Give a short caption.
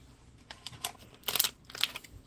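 A few scattered clicks from a clear plastic clamshell being handled.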